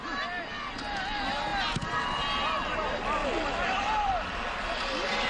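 Stadium crowd noise, many voices calling out at once at a steady level during a field goal attempt. A single sharp thump about one and a half seconds in is the kicker's foot striking the football.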